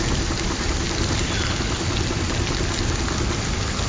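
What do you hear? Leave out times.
Tropical rainforest ambience: a steady high-pitched insect drone.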